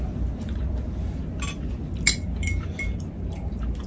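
A fork and chopsticks clinking against small bowls as noodles are picked up: several light clinks, a few with a brief ring, starting about one and a half seconds in.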